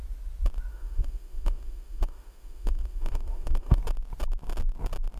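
Low rumble and thumping from a body-worn camera jolted by the wearer's footsteps, with wind on its microphone. The knocks come faster and louder from about two and a half seconds in, as the wearer breaks into a run on the dirt track.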